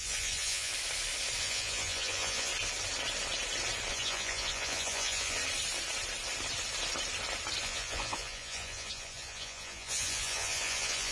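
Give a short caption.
Rohu fish pieces, rubbed with salt and turmeric, sizzling in very hot oil in a kadai, with scattered sharp pops and spits.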